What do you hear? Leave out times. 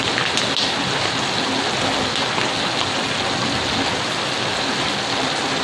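Diced vegetables with oyster sauce sizzling steadily in a hot aluminium wok.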